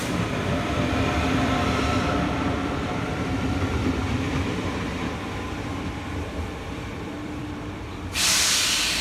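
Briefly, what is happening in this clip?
Bombardier VIRM double-deck electric train pulling away from the platform: a motor whine that climbs slowly in pitch as it gathers speed, over a steady rolling rumble.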